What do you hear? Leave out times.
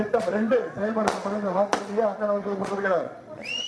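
A man making a speech in Tamil into a microphone.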